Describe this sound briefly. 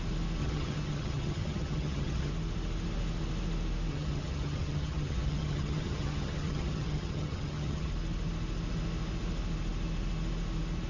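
Helicopter in flight, its engine and rotors running at a steady, unchanging pitch: a loud, even noise with a deep low hum and a couple of steady tones.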